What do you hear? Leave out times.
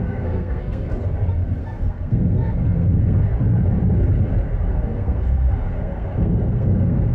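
A moving passenger train rumbling along the track, heard from on board.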